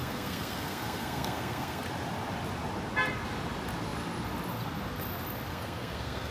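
Steady city street traffic noise, with one short car horn toot about three seconds in.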